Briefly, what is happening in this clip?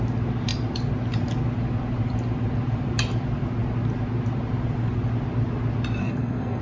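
Close-up eating sounds: wet mouth and finger-licking noises and a metal fork tapping and scraping on a plate.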